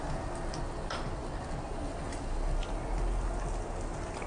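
Pork sizzling on a tabletop Korean barbecue grill: a steady frying hiss with faint scattered ticks, and one sharp click about a second in.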